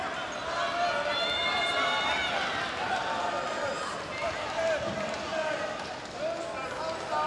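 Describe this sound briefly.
Indistinct voices of players and spectators calling out over a basketball game, several at once.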